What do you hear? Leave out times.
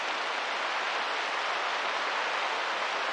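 Steady rain and wind: an even, unbroken hiss that stays level throughout.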